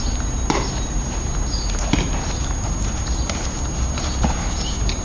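Footbag being kicked in a rally, a sharp slap each time a foot strikes the bag, a second or more apart.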